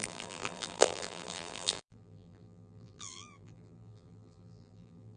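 A tabby cat chewing food held in its paws, with wet clicking crunches for about two seconds. Then a kitten mews twice, two short, high, wavering mews about two seconds apart.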